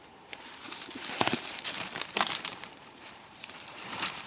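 Crinkling and rustling in irregular crackly bursts, starting about half a second in and loudest through the middle.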